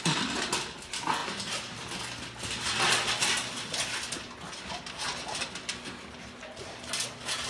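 A dog feeding: dry kibble clicking and clattering in a metal pan as a puppy eats, with a brief dog whimper near the start.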